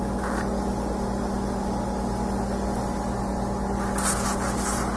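Steady low hum with a faint hiss, and a soft rustle of a paper notebook page being turned about four seconds in.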